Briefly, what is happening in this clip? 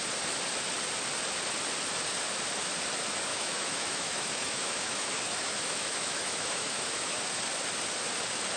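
Waterfall rushing: a steady, even hiss of falling water that never changes.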